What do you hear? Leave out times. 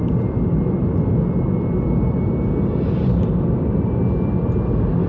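Steady road and engine noise of a car driving along: an even low rumble, with a faint thin whistle that slowly rises in pitch and a few light ticks.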